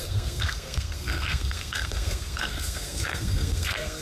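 Footsteps crunching on dirt and gravel at an irregular walking pace, over a low rumble of wind on the microphone.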